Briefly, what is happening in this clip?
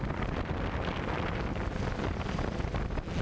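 A DJI multirotor drone's electric motors and propellers, heard through the camera on the drone.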